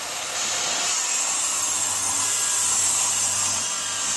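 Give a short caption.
Prescott PT0823505 corded circular saw running and cutting through a wooden board, the blade's loud hiss easing briefly between passes.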